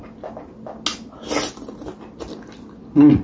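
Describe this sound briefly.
Close-up eating sounds of a person chewing and biting pork leg meat off the bone and pineapple: wet chewing and lip smacks in scattered bursts.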